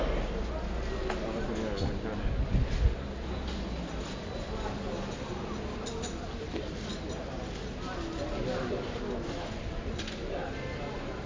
Ascolto il tuo cuore, città. I listen to your heart, city. Several chapters **SCROLL DOWN FOR ALL RECORDINGS** - “Crunchy Saturday market with conversation in the time of covid19”: Soundwalk
“Crunchy Saturday market with conversation in the time of covid19”: Soundwalk
Chapter CLXXXVII of Ascolto il tuo cuore, città. I listen to your heart, city.
Saturday, February 5th, 2022. Walk in the open-door square market at Piazza Madama Cristina, district of San Salvario, Turin, almost two years after the first emergency disposition due to the epidemic of COVID19.
Start at 11:56 a.m., end at h. 00:38 p.m. duration of recording 41’36”
The entire path is associated with a synchronized GPS track recorded in the (kml, gpx, kmz) files downloadable here: